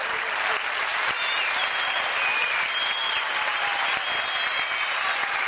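Large stadium crowd applauding and cheering steadily, with high wavering whistle-like tones riding above the noise.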